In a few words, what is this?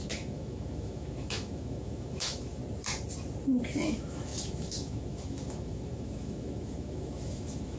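handling noise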